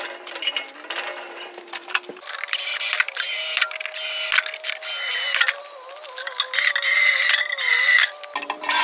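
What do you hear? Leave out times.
Workshop tool noise in short stop-start bursts, among them a hacksaw cutting through a wooden dowel, with other hand- and power-tool work between.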